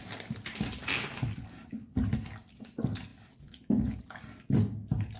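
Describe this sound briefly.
Hands mixing raw chicken legs with egg and flour in a stainless steel pot: wet squelching and slapping in irregular strokes, with several louder dull thumps.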